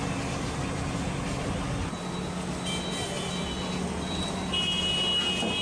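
Steady rumble of street traffic, with two brief high-pitched tones in the second half.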